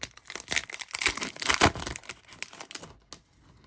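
Plastic trading-card hanger pack wrapper being torn open by hand, crinkling and ripping, loudest about a second in and dying away near the end.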